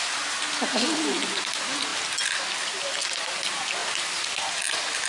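Kittens chewing dry kibble: irregular crisp crunches and clicks, thicker in the second half. A low, wavering animal call is heard about a second in.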